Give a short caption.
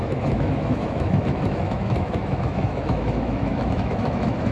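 00 gauge model trains running past on the layout's track: a steady rumble with rapid clicking of the wheels over the rail joints.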